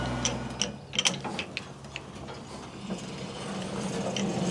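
An engine running steadily cuts off about a second in. It is followed by a quick run of sharp mechanical clicks and knocks, with a few more scattered later.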